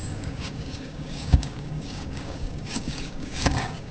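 Silicone spatula stirring granulated jam sugar and fruit in a saucepan: a gritty scraping with a few knocks against the pan, the sharpest about one and a half seconds in, over a low steady hum.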